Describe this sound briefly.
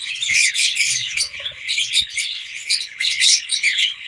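A flock of caged lovebirds chirping continuously, many short high-pitched calls overlapping one another.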